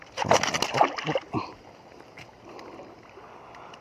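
A small hooked fish splashing and thrashing at the water's surface for about a second as it is lifted out on the line, followed by water lapping with a few faint clicks.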